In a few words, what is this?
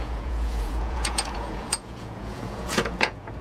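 hand tools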